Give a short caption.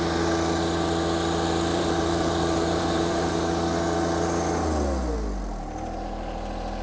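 John Deere 1025R compact tractor's three-cylinder diesel running steadily at high speed while driving a PTO-powered lawn sweeper.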